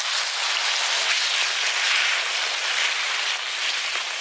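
Cold milk being poured into a hot cast-iron skillet of sautéed chicken, shrimp and leeks in a butter-and-flour roux, sizzling loudly as it hits the pan. The sizzle swells about halfway through and eases slightly near the end.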